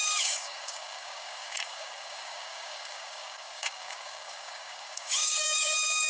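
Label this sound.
power tool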